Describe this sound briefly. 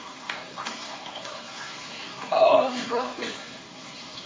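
Pool water lapping and sloshing around people standing in a small indoor pool.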